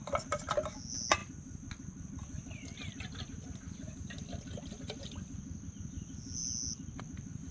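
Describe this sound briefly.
Insect chorus in the forest: steady high-pitched calling that runs on unbroken.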